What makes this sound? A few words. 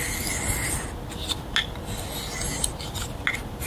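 knife sharpening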